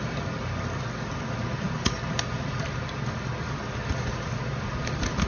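Water running steadily into a kitchen sink as an African grey parrot bathes, with a couple of small splashes about one and a half seconds in. Just before the end the parrot beats its wet wings in the water, a loud flurry of flaps and splashing.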